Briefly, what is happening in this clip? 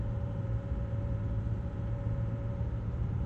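The motor yacht's twin diesel engines are running under way. It is a steady, even drone with a deep hum and a fainter higher tone.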